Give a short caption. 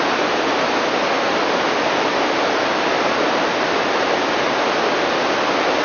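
Steady, even rushing noise.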